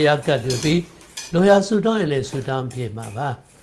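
A man speaking in short phrases, with brief pauses between them.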